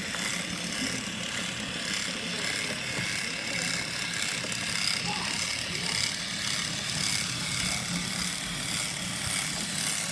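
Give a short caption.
Motorized Thomas toy train running along its track: a steady mechanical whir with fine, rapid ticking.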